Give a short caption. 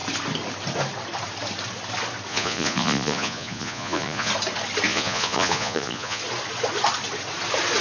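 Sea water lapping and splashing against a small boat's hull and the rock of a sea cave, over the low steady hum of the boat's engine running slowly.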